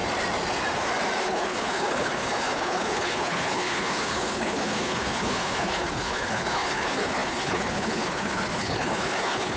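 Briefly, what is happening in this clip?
Double-stack container cars of a BNSF intermodal freight train passing at speed close by: a steady, loud wheel-on-rail noise with faint scattered clicks from the wheels and trucks.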